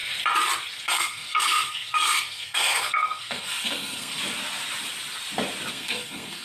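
Ground spice paste sizzling in hot oil in a wok, with a metal spatula stirring and scraping against the pan: sharp knocks about twice a second over the first half, then a quieter sizzle with the odd scrape.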